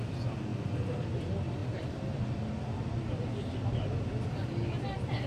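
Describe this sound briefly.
Electric commuter train with a Toshiba IGBT VVVF traction inverter, heard from inside the car: the traction motors whine in a tone that climbs slowly as the train gathers speed. Under it runs a steady low rumble of the wheels on the rails, with scattered clicks.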